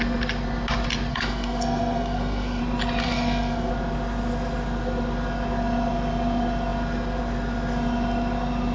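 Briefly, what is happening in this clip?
Sharp clicks of a computer keyboard and mouse, scattered singly and in quick clusters, over a steady low hum.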